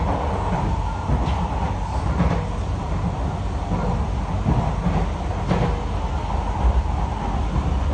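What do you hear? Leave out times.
Interior of an SMRT C151A metro car (Kawasaki & CSR Sifang) running along the track: a steady low rumble of wheels on rail with scattered light knocks, and a motor whine that slowly falls in pitch.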